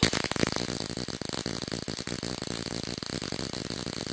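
Ruhmkorff induction coil switched on, its spark arc crackling rapidly and steadily across the gap between two pointed brass electrodes. It starts abruptly a moment in, with the coil's polarity reversed by its reversing switch.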